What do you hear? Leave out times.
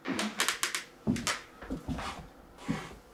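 Close, soft human breath and mouth sounds.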